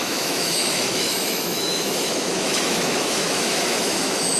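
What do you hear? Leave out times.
New York City subway train running past the station platform and away, its steel wheels rumbling and rattling on the rails.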